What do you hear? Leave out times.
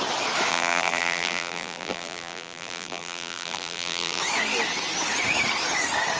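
A pack of 1/10-scale electric 4WD off-road RC buggies racing past, their motors whining in three swells that rise and fall as the cars go by.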